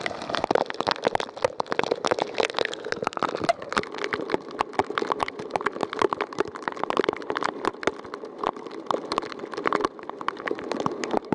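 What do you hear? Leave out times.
Rain shower, drops striking hard surfaces of a catamaran close by.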